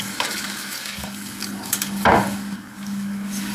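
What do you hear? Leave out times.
Metal screwdriver scraping and clicking against a loose toilet closet bolt and washer at the toilet base, in irregular short scrapes. The bolt is loose because the toilet flange beneath is broken.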